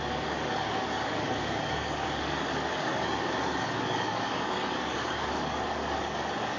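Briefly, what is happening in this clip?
JR East KiHa 40 series diesel railcar pulling away, its engine running and wheels on the rails.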